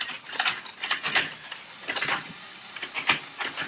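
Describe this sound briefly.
Plastic Rubik's cubes being twisted: quick, irregular runs of clicking and clacking turns, with a few short pauses. The turns come from a cube being solved by hand and from LEGO Mindstorms cube-solving robots turning their cubes.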